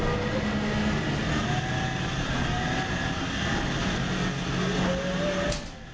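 Ghost train car rumbling steadily along its track, with thin squealing tones over the rumble. About five and a half seconds in there is a sharp bang as the car pushes through the doors, and the rumble turns quieter.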